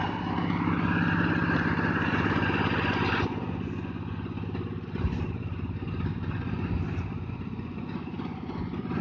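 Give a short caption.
Small tractor's engine running steadily close by as it hauls a trailer spreading stone chippings onto fresh tar; its note rises and falls at times.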